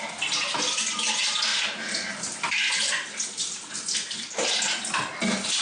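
Water running from a tap and splashing into a container, coming unevenly with a few louder surges.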